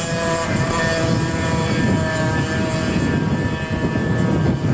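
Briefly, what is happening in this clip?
Sport motorcycle engines running hard as the bikes ride past through the bends, the engine pitch dropping and climbing again as they go.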